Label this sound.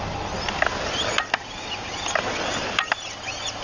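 outdoor ambience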